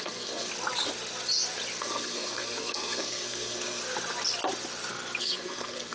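Aquarium air bubbler and filter running: a steady low hum under trickling, bubbling water. Scattered small clicks throughout, with one sharp knock about four and a half seconds in.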